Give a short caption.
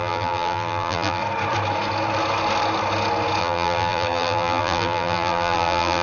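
Miniature railway locomotive running at a constant speed, a loud steady engine drone that does not rise or fall.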